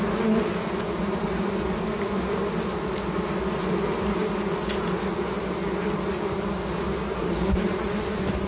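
Steady buzzing hum of a colony of small wild honeybees clustered on their open comb, with one brief low thump about three quarters of the way through.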